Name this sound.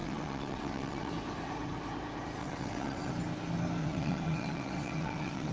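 crane engine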